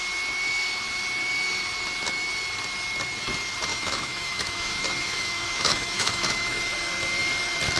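Electric hand mixer running at a steady speed with an even whine, its beaters churning chocolate cake batter in a metal bowl. A few sharp knocks come about six seconds in.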